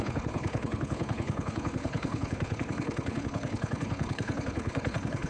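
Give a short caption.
A small boat's engine running steadily at an even speed, with a fast, even pulse, pushing the boat along for trolling.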